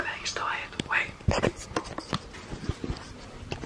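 A man whispering close to the microphone, then a quick run of sharp clicks and knocks about one to two seconds in.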